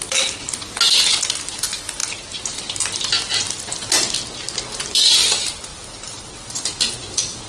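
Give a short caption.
Metal spatula scraping and knocking against a wok while an egg omelette sizzles in oil.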